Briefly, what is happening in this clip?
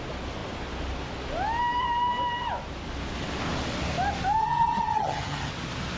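Waterfall pouring steadily into a rock pool, with three long high-pitched cries from a person over the rush of the water.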